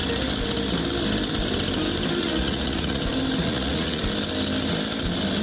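Two-stroke engine of a TOTAL TG945185 gasoline chainsaw running steadily at idle, freshly started.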